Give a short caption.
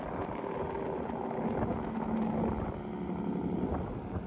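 Diesel dump truck labouring up a steep grade.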